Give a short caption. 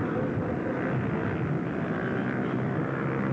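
Three-wheeler ATV (ATC) engines running hard under racing, a steady droning buzz with more than one engine pitch overlapping.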